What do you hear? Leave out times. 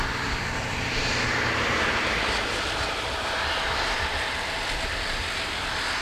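Aircraft engines running steadily, with a held tone and a hiss that sweeps up and down in pitch as the aircraft moves.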